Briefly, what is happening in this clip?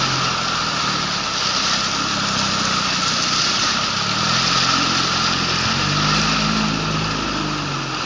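Outboard motor with a water-jet drive running under load as an inflatable boat pushes upstream through shallow rapids, over the rush of water.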